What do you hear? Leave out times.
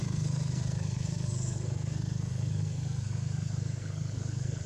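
An engine running steadily with a low pulsing hum.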